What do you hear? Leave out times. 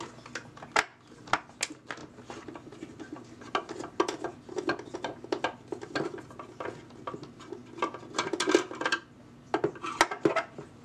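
Star-bit screwdriver being turned in the screws of an old electric can opener's plastic back housing: irregular metallic clicking and scraping of the bit in the screw heads, with small knocks and clinks as the unit is handled.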